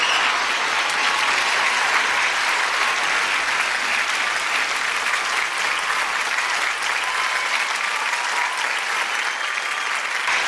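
Audience applauding steadily, with a few scattered shouts from the crowd. The clapping tapers off near the end.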